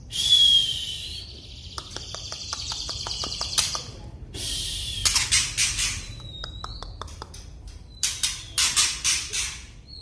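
Juvenile male white-rumped shama giving its harsh rattling 'kretekan' call: several loud, scratchy bursts separated by runs of ticking clicks, with a few short, thin whistles in between.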